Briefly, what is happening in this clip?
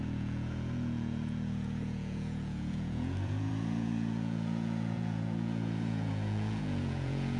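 Side-by-side UTV engine revving up and down as it spins donuts through deep mud.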